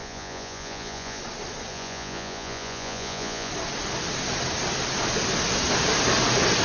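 Union Pacific Big Boy 4014, a 4-8-8-4 articulated steam locomotive, approaching: a steady rushing noise with no separate beats, growing steadily louder as it nears.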